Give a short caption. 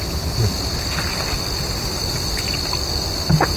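Lake water sloshing and splashing as a mesh landing net is dipped into the water and drawn through it, with a few short splashes.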